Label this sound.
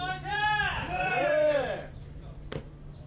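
martial arts shout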